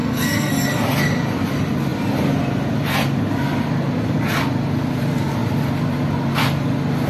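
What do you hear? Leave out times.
A machine running with a steady low hum.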